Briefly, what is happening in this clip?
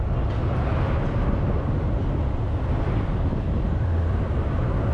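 Riding through town traffic: a steady, loud rumble of wind and vehicle noise on a GoPro Hero12's microphone, with other motorbikes and trucks passing.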